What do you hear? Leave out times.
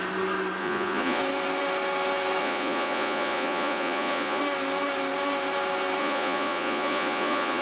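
Bosch VitaBoost MMBH6P6B high-speed blender running, its blades spinning liquid in the jar.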